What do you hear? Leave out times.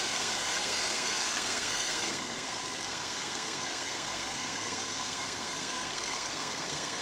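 Steady whirring hum of running Robotron R4201 computer equipment.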